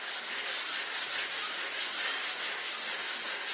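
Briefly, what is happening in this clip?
Hand sanding of a primed, guide-coated fiberglass model-jet wing.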